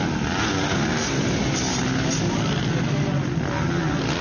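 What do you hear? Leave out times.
A dirt bike crashing into brush.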